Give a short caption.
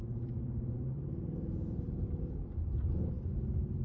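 2024 Mustang GT's 5.0 L V8 running through a Borla S-Type cat-back exhaust, heard from inside the cabin while driving.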